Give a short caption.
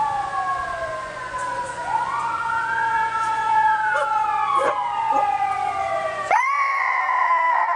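Emergency vehicle sirens wailing, rising and falling over and over, with a small pug-chihuahua mix dog howling along in three bursts.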